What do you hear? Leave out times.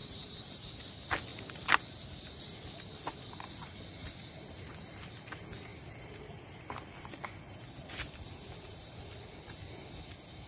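Night chorus of crickets, a steady high-pitched trilling.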